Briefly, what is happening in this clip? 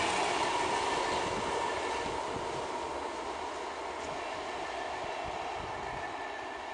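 A freight train of loaded stake flat wagons rolls past, its wheels rumbling and clattering over the rails.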